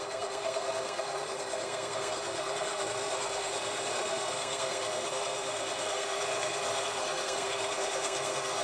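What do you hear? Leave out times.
End mill in a milling machine cutting the aluminium main bearing bosses of a Porsche 911 engine case, tapering them, with a steady high whine.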